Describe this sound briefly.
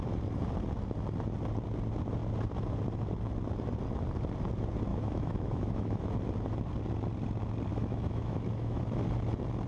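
Harley-Davidson Dyna Fat Bob's V-twin engine running at a steady cruising speed, a constant low drone mixed with heavy wind and road noise from riding at speed.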